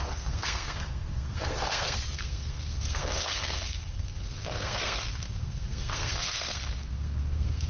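Footsteps wading through tall meadow grass: a swish of stalks brushing against the legs with each stride, about one every second and a half.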